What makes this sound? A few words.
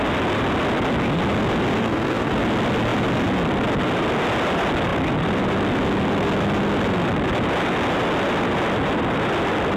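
wind noise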